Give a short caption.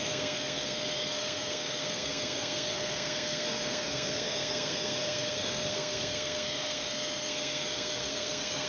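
Pressure washer running: the hiss of the water jet rinsing wheel soap off a car's wheel and tyre, over the pump's steady whine.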